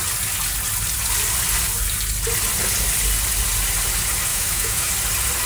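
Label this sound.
running water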